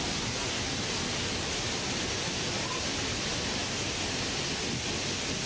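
Storm of strong wind and heavy rain, a loud steady rushing noise with a heavy low rumble.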